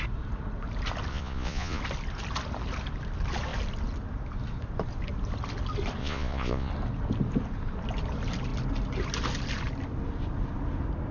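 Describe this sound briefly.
Steady low rumble of wind and water around a fishing kayak, with scattered light knocks.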